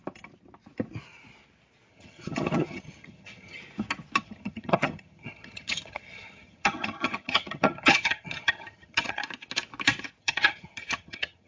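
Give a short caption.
Hand tools and metal parts clinking, clicking and knocking against a Honda Prelude manual transmission's aluminium case in irregular runs, with a few short pauses, as the gearbox is being assembled.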